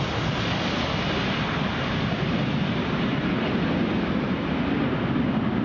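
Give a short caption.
Boeing 707-321B's four Pratt & Whitney JT3D turbofans at takeoff power during the takeoff roll and climb-out, screaming loud.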